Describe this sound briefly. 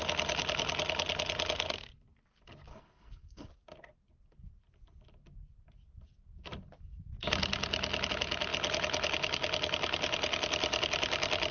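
DeWalt DCF899 cordless impact wrench hammering rapidly on its lowest speed setting, driving a 5/16 by 2½ inch lag bolt into a solid treated 6x6 post.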